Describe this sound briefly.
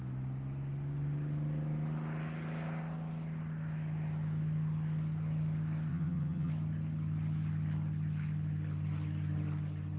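P-51 Mustang's Merlin V12 engine at takeoff power.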